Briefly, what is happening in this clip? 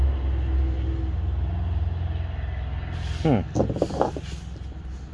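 A vehicle engine running nearby.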